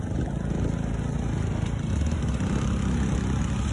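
Motorcycle engine running steadily close to the microphone, a low, even throb.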